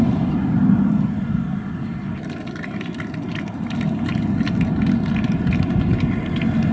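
Scattered applause from a small group of spectators, beginning about two seconds in, over a steady low rumble.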